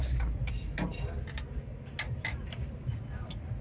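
Irregular light metallic clicks and clinks of hand work on engine parts in a minibus diesel engine bay, over a low steady rumble.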